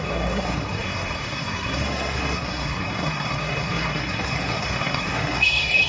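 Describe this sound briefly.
Diesel engine of a JCB 3DX backhoe loader running steadily.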